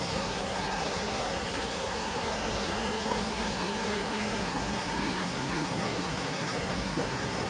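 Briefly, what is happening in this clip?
2016 Detroit Diesel DD15 inline-six diesel engine running on a test run out of the truck.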